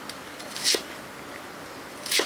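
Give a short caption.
Cleaver chopping green bell pepper and shallots on a wooden chopping block.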